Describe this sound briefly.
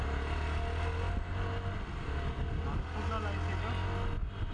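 CFMoto 250NK single-cylinder engine running as the motorcycle rides through city traffic, under a heavy low rumble.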